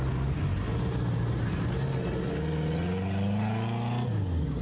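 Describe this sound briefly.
Vehicle engines running as traffic drives past on the road.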